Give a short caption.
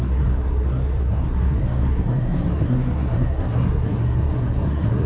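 Mercedes Actros 1851 truck's straight-six diesel running steadily while driving, heard from inside the cab, its engine note shifting a couple of times.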